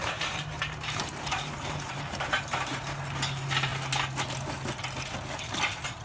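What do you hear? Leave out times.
Lumps of lump charcoal poured from a paper bag onto a grill's metal charcoal grate, clattering and clinking against each other and the grate in several runs.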